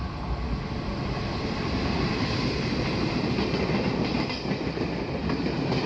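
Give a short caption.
Chu-Kuang Express passenger train, hauled by E205 electric locomotive, passing through a station without stopping. The sound grows as it approaches, the coach wheels clatter over the rails as they go by, and the train fades as it moves off.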